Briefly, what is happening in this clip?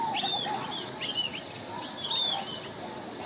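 Wild birds calling.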